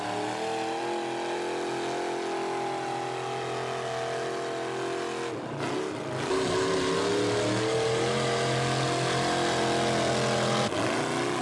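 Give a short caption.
The 540 cubic-inch big-block Chevy V8 of a monster truck.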